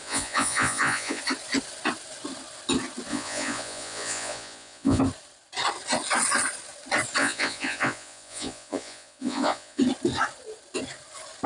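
Onions frying with mustard seeds, fennel and clove in hot oil, sizzling with a steady hiss while a spoon stirs and scrapes against the pan in irregular clinks and knocks.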